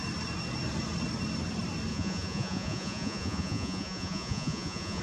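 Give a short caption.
Steady outdoor background noise, an even rushing sound with a constant high-pitched whine held over it and no distinct events.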